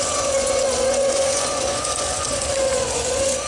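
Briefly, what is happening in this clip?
RC4WD Trail Finder 2 scale crawler's electric motor and gearbox whining steadily as it crawls, the pitch wavering slightly as the load changes.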